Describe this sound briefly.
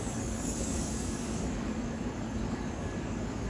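Kintetsu 30000 series Vista Car electric train running slowly along the platform as it pulls in, a steady rumble of wheels and traction equipment.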